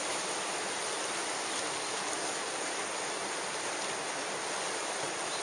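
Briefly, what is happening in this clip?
Whitewater rapids rushing steadily.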